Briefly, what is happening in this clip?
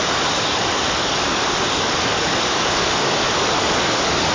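Model jet's JetCat turbine and the rushing airflow, heard on the onboard camera in flight: a loud, steady hiss with a faint high whine that holds level throughout.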